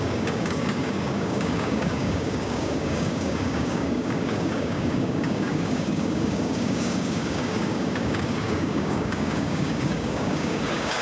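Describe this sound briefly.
Railcars of a long train, flatcars loaded with trailers, rolling past close by: a steady rumble of wheels on rail with scattered clicks as the wheels cross rail joints.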